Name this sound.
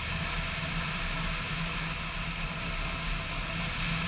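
motorcycle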